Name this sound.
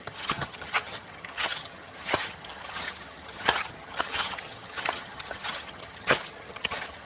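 footsteps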